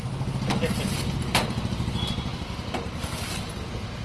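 A pizza-cutter wheel rolling and pressing through toasted bread and omelette on a plastic chopping board, with a few sharp clicks against the board. Under it is a loud, steady low mechanical rumble.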